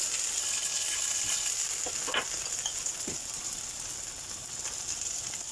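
Oil sizzling faintly under a potato paratha frying on a hot tawa, with a single light click about two seconds in.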